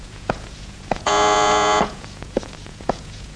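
An electric buzzer sounds once, a steady buzz just under a second long, between a few footsteps about half a second apart.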